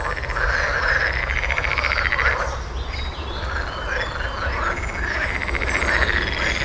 Soundscapes > Nature
Frog concert
Frogs croaking in a pond with some fx to exaggerate a little
frogs, pond